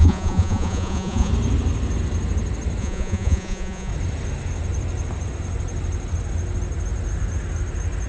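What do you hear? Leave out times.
Insects chirping steadily in high pulsing tones over the low rumble of a distant diesel switcher locomotive, the GP9R, working slowly.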